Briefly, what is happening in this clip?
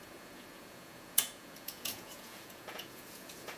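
Sharp metallic clicks of a lock pick and tension wrench working in a Winkhaus Titan pin-tumbler cylinder.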